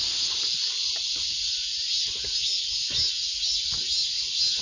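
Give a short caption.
A steady chorus of summer insects shrilling in the forest.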